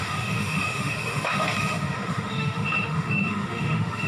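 Kitchen work sounds: a sharp clatter of utensils at the start, a knock about one and a half seconds in and a few faint clicks, over a steady low rumble, with a thin high whine in the second half.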